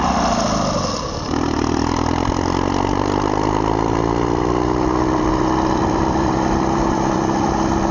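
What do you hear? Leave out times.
Case International 856 XL tractor's six-cylinder diesel running through an open exhaust pipe with no muffler.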